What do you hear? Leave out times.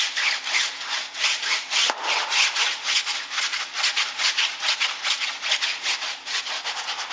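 Hand scrubbing on car interior surfaces.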